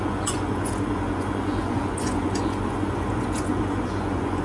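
Soft, wet mouth sounds of someone eating noodles, with a few brief faint clicks, over a steady low background hum.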